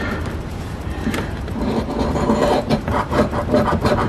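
A coin scratching the coating off a scratch-off lottery ticket: quick repeated scraping strokes, faint at first and growing busier after about two seconds.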